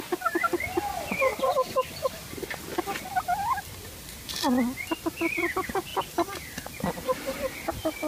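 Several hens clucking close by in quick short calls, with one longer call falling in pitch about halfway through.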